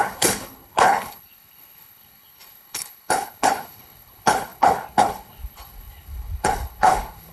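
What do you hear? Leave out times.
A knife chopping through the loose bamboo strip ends around the rim of a woven bamboo basket, striking down onto a wooden block.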